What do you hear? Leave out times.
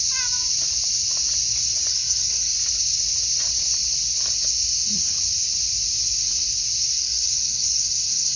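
A steady, high-pitched chorus of insects fills the air. Over it come a handful of brief, low voice-like sounds and a few faint chirps.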